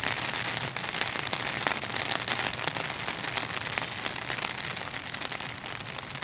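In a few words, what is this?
rain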